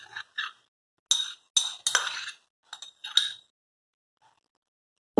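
Metal spoon clinking and scraping against a small ceramic bowl while minced garlic is scooped out: a string of short, ringing clinks, with a louder knock near the end.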